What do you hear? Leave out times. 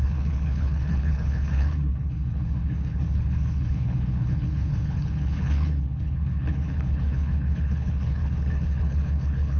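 Dodge Dakota R/T's 410-cubic-inch stroker V8 running after a cold start, idling with a steady pulsing beat.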